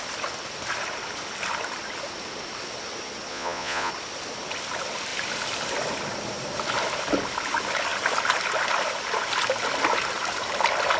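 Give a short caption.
Shallow muddy water splashing and sloshing as a person wades and works his hands through it.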